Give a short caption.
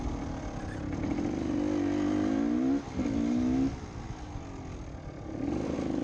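GasGas 250 EC enduro motorcycle engine revving up and falling back again and again as the rider accelerates and shifts.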